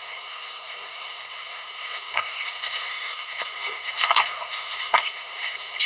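Sparse small clicks and taps of plastic model-kit parts and tools being handled and set down on a work mat: one click about two seconds in, a quick cluster of clicks a little past four seconds, and single clicks after five and six seconds.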